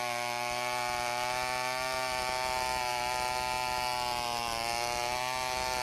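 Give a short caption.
Gasoline chainsaw running at full throttle, ripping lengthwise through a log.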